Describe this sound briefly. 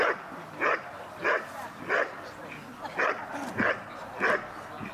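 A dog barking steadily at a helper in the guard-and-bark phase of IPO protection work, holding him without biting the sleeve.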